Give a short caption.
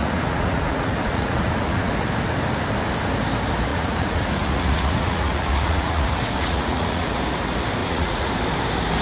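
Insects calling.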